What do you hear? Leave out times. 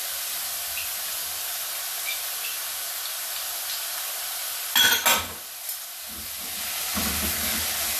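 Diced ham, carrot and green pepper sizzling in oil in a stainless steel pan.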